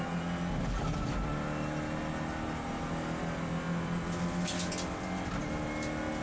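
Renault Clio Cup race car engine heard from inside the cockpit, running under full throttle as the car accelerates and upshifts twice. There is a low thump about half a second in and a few sharp clicks around four and a half seconds in.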